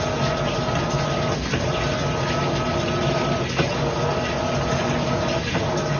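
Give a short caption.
Electrolux LAI17 17 kg top-load washing machine running with water in the tub.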